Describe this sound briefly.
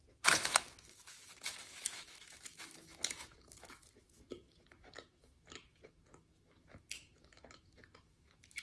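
A person chewing and crunching food close to the microphone: wet mouth sounds and crisp crunches.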